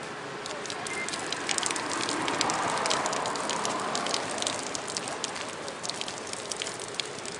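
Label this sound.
drinking fountain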